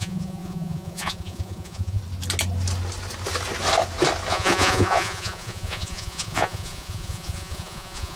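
Hands squeezing and crumbling lumps of dry clay in a metal tray of watery clay slip, giving a cluster of small splashes and crackles about four to five seconds in and one more a little later. A low steady hum sounds under the first three seconds.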